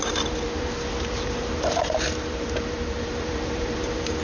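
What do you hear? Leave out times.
A metal spoon scraping and clinking against the pot rim and gritty potting mix, in irregular small ticks and scrapes, as soil is packed in around a succulent being repotted. A steady faint hum runs underneath.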